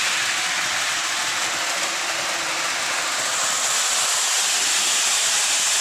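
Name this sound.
model train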